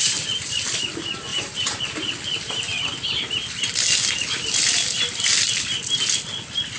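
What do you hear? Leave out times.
Water splashing and scrubbing in short, irregular bursts as bicycles are washed by hand, over a steady high-pitched pulsing trill that runs on without a break.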